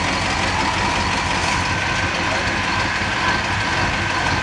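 A crane's engine running steadily while hoisting, a heavy rumble with a faint steady high whine over it.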